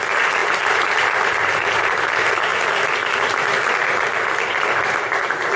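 An audience clapping, a dense patter of applause in a classroom.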